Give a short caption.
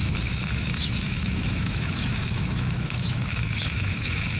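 Whole trout frying in hot olive oil in a pan on a gas burner: a steady sizzle with scattered small crackles and pops, over a low steady rumble.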